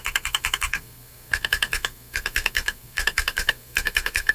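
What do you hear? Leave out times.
Typing on a stock KiiBoom Phantom68 mechanical keyboard with crystal switches and crystal keycaps: quick runs of keystrokes broken by short pauses.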